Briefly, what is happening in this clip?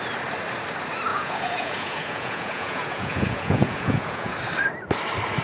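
River water rushing over shallow rocky rapids in a steady hiss of white water.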